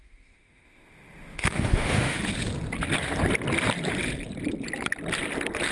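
Rush of air on a GoPro during a cliff-jump backflip, then a loud splash as it plunges into the water about a second in, followed by steady underwater churning and bubbling.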